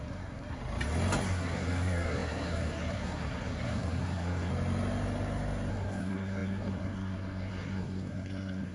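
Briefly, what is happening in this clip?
An SUV's engine running as the vehicle pulls away slowly along a dirt track and climbs away.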